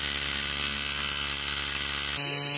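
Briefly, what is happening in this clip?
Homemade tattoo machine's small DC motor running with a steady buzz as the needle is worked on skin.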